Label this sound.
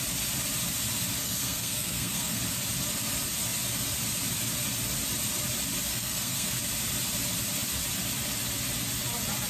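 frying meat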